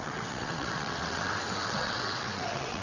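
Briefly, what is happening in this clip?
City street traffic.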